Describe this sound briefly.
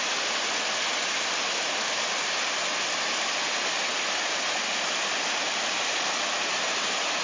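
Waterfall on a rocky mountain stream, water pouring over boulders into a foaming pool in a steady, loud rush.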